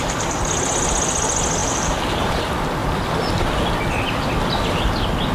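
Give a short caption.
Steady outdoor noise of wind and water on a lake, with a low rumble of wind on the microphone. Small birds chirp now and then.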